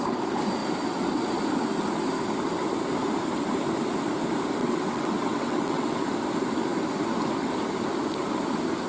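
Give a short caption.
Small river flowing steadily over rocks, a constant rushing of water.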